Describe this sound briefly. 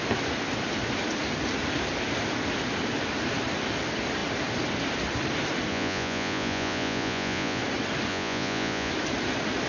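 A steady, even hiss of rain.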